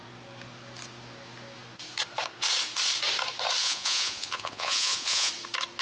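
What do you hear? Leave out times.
Hand ratchet turning oil pan bolts.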